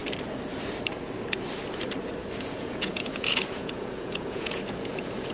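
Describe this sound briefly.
Metal-on-metal clicks and scrapes of a gloved hand tool turning a threaded towing pin in a Scania lorry's front tow point.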